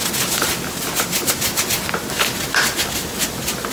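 Makeup brush worked in a pressed powder bronzer pan: faint, quick scratchy strokes, with one sharp click a little under three seconds in.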